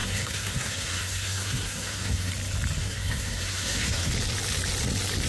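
Whole perch frying in oil in a pan: a steady sizzle with frequent small crackling pops. A steady low hum runs underneath.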